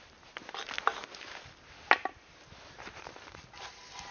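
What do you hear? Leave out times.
Wooden spoon stirring ground venison and vegetables in a cast-iron Dutch oven.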